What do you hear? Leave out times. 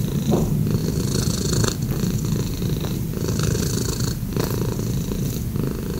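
Domestic cat purring steadily, a low continuous rumble.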